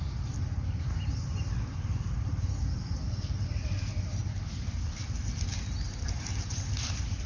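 Outdoor ambience: a steady low rumble with scattered faint clicks and rustles of dry leaves under the monkeys.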